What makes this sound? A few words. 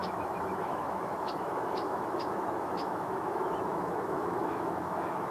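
bird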